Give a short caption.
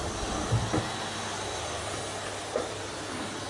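Canister vacuum cleaner running steadily, with a handful of sharp knocks over it.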